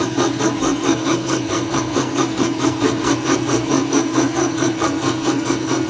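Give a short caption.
Milling machine running with an end mill cutting the wall of a bored hole in a metal plate, a light relief cut.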